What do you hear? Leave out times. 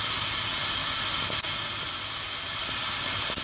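Wilesco toy steam engine's boiler coming up to the boil.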